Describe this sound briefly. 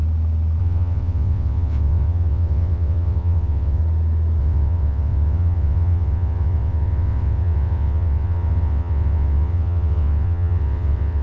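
Single-engine Cessna's piston engine and propeller droning steadily at takeoff power, heard inside the cabin as a loud, low, even hum.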